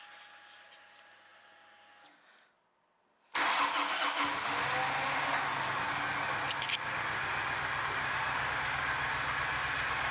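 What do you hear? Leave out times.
2012 Triumph Thunderbird Storm's parallel-twin engine.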